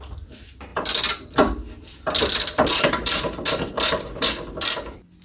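Hand ratchet with an 18 mm socket clicking in short repeated strokes as it spins out a loosened caliper bracket bolt. The strokes are faint at first and come steadily at about three a second from about a second in, stopping shortly before the end.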